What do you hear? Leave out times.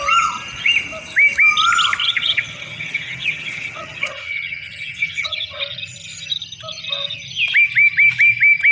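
Several forest birds calling over one another.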